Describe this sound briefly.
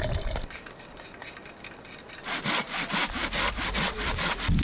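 Hand saw cutting through a log.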